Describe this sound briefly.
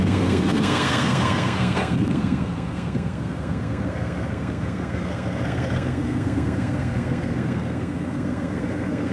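Vehicle engine running during a slow drive.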